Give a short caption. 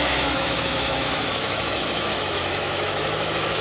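Diesel engine of a loaded Mitsubishi Fuso truck running slowly under load as it crawls past on a rough uphill road.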